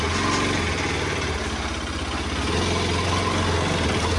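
Bajaj Pulsar RS 200 motorcycle's single-cylinder engine running at low revs, steady, getting a little louder after about three seconds.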